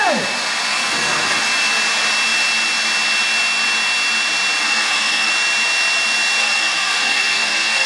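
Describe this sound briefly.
Jet car's turbine engine running at full blast, a steady roar with a constant high whine, its exhaust torching a wrecked car.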